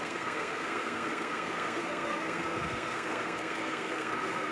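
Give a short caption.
Steady drone of running machinery.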